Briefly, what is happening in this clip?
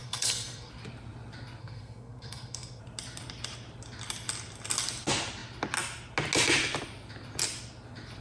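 Handling noise from a wired wooden pinball lamp panel: scattered clicks and short rattling clatters.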